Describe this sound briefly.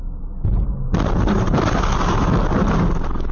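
Low tyre-and-engine hum inside a moving car.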